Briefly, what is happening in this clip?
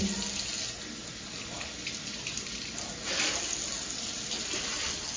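Kitchen faucet running into a stainless steel sink as potatoes are rinsed by hand under the stream.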